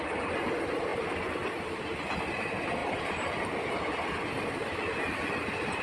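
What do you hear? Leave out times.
Coaches of the Durg–Nautanwa superfast express passing at full speed, a loud, steady rush of wheels on rails.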